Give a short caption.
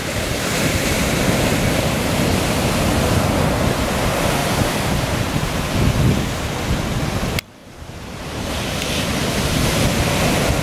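Rough sea: waves breaking and surf washing over rocks at the shore, with wind on the microphone.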